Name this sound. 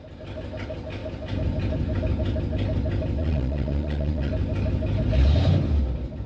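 car engine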